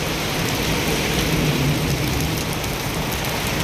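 Heavy storm rain pouring down, a loud, steady, even rush of noise.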